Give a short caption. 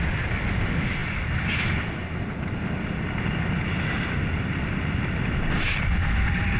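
Wind rushing over a camera microphone as a parachutist descends under an open canopy, gusting louder and softer.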